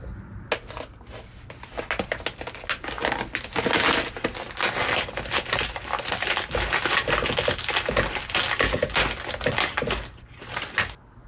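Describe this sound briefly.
Kitchen handling sounds while making a smoothie: a scoop scraping and clicking in a powder tin, packaging rustling and liquid poured into a plastic blender jar, as a busy run of short clicks and rustles with a few brief pauses.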